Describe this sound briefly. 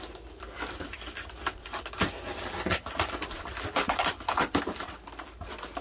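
Knife slitting packing tape and cardboard along the seam of a taped-up box: an irregular run of scratching, crackling and tearing.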